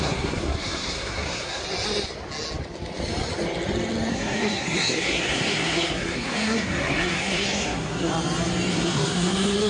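Several kids' 50cc two-stroke motocross bikes running on the track, their engines rising and falling in pitch as the riders work the throttle, louder in the second half as a group comes closer.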